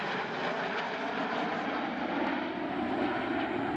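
Formation of PZL-Mielec TS-11 Iskra single-turbojet trainers flying overhead, their jet engines a steady loud rush.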